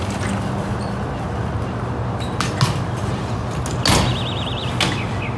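A BMX bike landing hard on concrete after a jump: one sharp clack about three and a half seconds in, the loudest sound, with a few lighter knocks from the bike around it, over a steady low hum.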